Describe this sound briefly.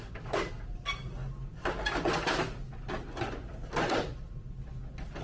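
Plastic end cover of an HP DesignJet T120 printer being pressed and fitted into place: several knocks and scrapes of hard plastic.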